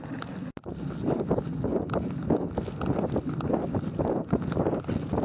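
Wind buffeting the microphone of a camera carried on a moving mountain bike, over a rumble and rattle of knobby tyres and the bike bouncing along a dirt trail covered in dry leaves, with many small knocks. The sound drops out briefly about half a second in.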